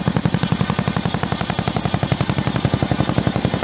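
CH-47 Chinook tandem rotors beating overhead while it hovers: a steady, rapid rotor chop of even beats, roughly a dozen a second.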